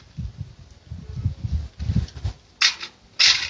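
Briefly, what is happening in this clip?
Handling sounds of a plastic satellite-dish LNB holder being fitted with small screws and bolts by hand: scattered sharp clicks and little rattles with low dull bumps, in several short bursts separated by quiet gaps.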